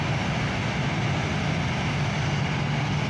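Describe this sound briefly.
Airbus A320 jet engines running at taxi power as the airliner taxis by: a steady rumble and whine.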